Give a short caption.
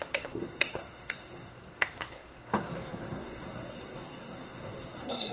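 Moulinex Cuisine Companion food processor: quick clicks of its control keys, in a fast run as the + key is tapped to step the temperature up.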